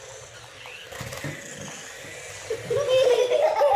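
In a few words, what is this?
child laughter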